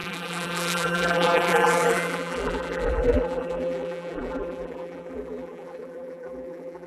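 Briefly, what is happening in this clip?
The engine of a passing motor vehicle.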